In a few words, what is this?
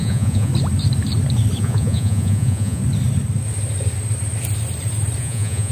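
background noise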